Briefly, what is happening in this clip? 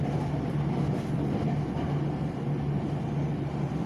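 Nankai Koya Line train running at speed, heard from inside the passenger car: steady running noise of wheels on rail with a low hum.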